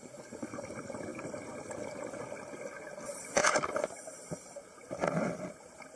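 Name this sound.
water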